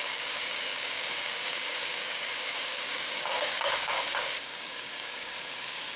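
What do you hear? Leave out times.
Catfish pieces sizzling as they fry in oil in a pot, stirred with chopsticks.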